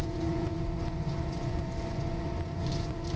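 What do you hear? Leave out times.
Airbus A319 cabin noise while taxiing: the jet engines' steady hum, one strong constant tone with fainter higher tones over a deep rumble.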